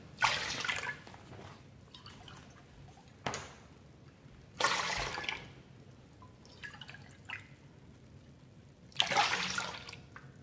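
Apple juice poured from a plastic bottle into a stainless steel measuring cup and tipped into a stainless steel mixing bowl: several short splashing pours a few seconds apart. A light knock about three and a half seconds in.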